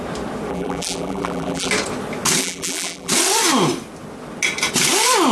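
Pneumatic impact wrench run in several short bursts on the nuts of a steel machine frame, each a loud hissing rattle whose motor pitch rises and then falls as the trigger is released. A few sharp clicks come before the first burst.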